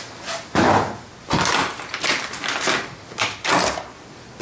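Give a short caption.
A cardboard box opened and unpacked by hand: cardboard and packing rustling and scraping, with the metal parts of a Glidecam HD-2000 camera stabilizer knocking and clinking as they are set down one by one.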